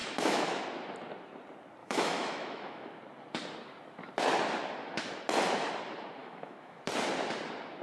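Fireworks bursting in the sky: a series of sharp bangs, about one every second or two, some louder and some fainter, each trailing off in a long fading echo.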